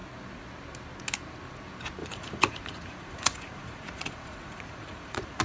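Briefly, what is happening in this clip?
Scattered light clicks and taps of hands working on an open laptop's insides, pressing and tucking internal cables into place around the motherboard.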